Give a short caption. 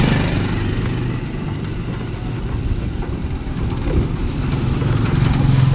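Motorcycle engine of a tricycle running steadily, heard from the sidecar with road noise.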